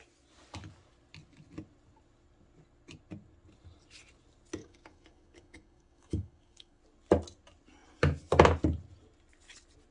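Snap ring pliers working a snap ring out of a snowmobile suspension bogie wheel's bearing bore: scattered small metallic clicks and taps, with a few louder knocks a little past halfway.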